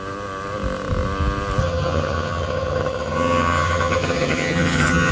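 Yamaha PW-50's small 49cc two-stroke single-cylinder engine running under throttle as the mini dirt bike comes closer, growing steadily louder. The revs climb briefly a little past halfway, then the pitch drops about four and a half seconds in as the bike slows.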